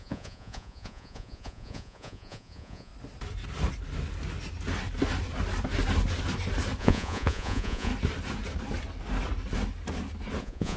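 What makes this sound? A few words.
hand tools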